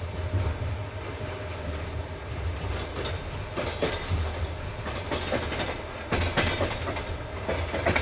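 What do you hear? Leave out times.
Passenger train carriage running at speed over the rails: a steady low rumble of the wheels with bunches of sharp clickety-clack knocks over rail joints, heard through the compartment window.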